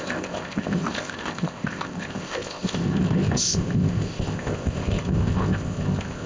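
River water lapping and flowing around a wading angler, with small ticks and rustles of fly line being gathered by hand. There is a brief hiss just past halfway, and wind rumble on the microphone comes in from about halfway on.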